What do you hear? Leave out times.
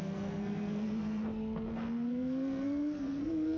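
A sport motorcycle's engine running under way, heard from the rider's seat.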